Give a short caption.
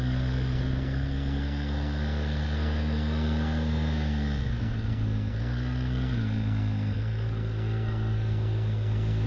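Quad bike (ATV) engine running under way, its pitch shifting with the throttle.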